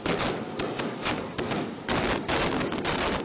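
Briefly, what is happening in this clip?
Fireworks going off.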